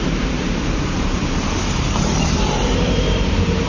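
Steady road traffic noise: an even, low-weighted hum and hiss with no distinct events standing out.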